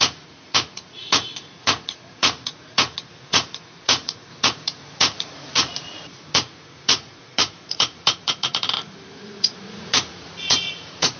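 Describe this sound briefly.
Hand hammer striking red-hot iron on an anvil block.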